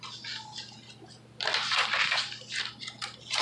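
Paper pages of a handmade journal rustling and flapping as they are turned by hand, in three short spells.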